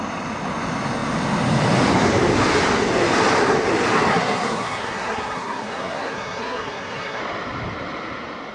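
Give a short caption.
TransPennine Express Class 185 diesel multiple unit passing through the station.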